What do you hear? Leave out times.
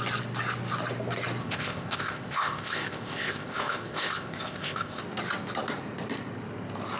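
Thick peanut-butter cookie dough being stirred and folded by hand in a stainless steel bowl.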